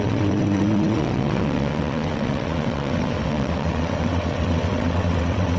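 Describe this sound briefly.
Diesel engine of a 120-ton Grove mobile crane running steadily while it hoists a steel roof section.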